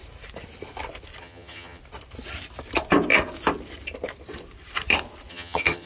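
Gloved hands working a new rubber cab air bag into its upper mount: rubbing and crinkling handling noise, with a few short sharp clicks and knocks in the second half.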